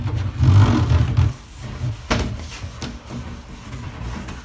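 Hand scrub brush rubbing over the shower's tile and glass door during an acid cleaning, with one sharp knock a little over two seconds in.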